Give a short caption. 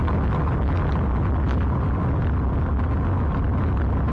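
1998 Bombardier BR-160 snowcat running steadily while plowing snow with its front blade, a steady low engine hum.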